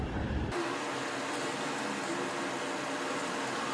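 Steady low hiss of room tone, with no distinct event; its character changes abruptly just under a second in, as at an edit.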